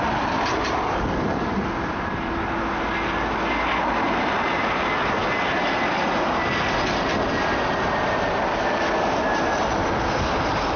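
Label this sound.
jet airliner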